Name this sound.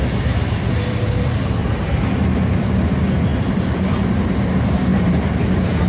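traffic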